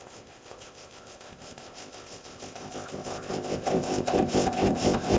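Small paint roller rolled back and forth over wet paint on a car hood, a scratchy rolling sound that grows louder toward the end.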